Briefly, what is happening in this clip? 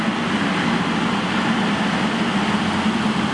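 CLAAS Xerion 5000 Trac tractor's V8 diesel running steadily under heavy load, pulling a Horsch Joker disc harrow through stubble, with a continuous rushing noise from the discs and soil.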